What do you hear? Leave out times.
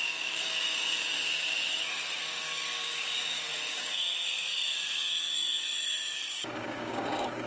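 Angle grinder with a cut-off wheel slicing through steel angle iron, a loud steady high-pitched hiss.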